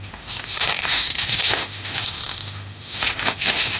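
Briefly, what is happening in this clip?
Paper leaflets being handled and their pages flipped.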